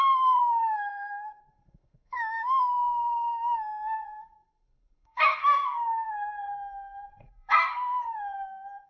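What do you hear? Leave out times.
Dogs howling.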